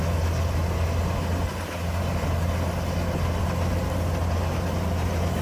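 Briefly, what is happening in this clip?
Kubota DC-105X combine harvester running steadily.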